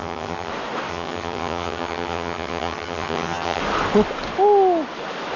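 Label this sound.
river rapids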